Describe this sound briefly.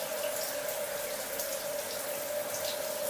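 Shower running: a steady hiss of water with a steady tone running through it, and a few faint drips and splashes.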